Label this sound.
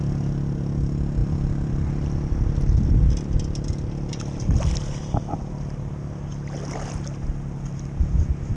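motor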